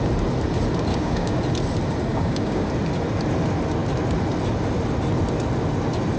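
Steady rushing wind noise on the microphone, heaviest at the low end, with a few faint ticks.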